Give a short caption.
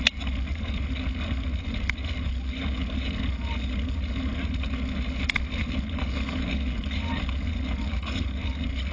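Wind buffeting a GoPro Hero camera on a moving mountain bike, a heavy steady rumble, with frequent small rattles and knocks as the bike runs over rough trail ground.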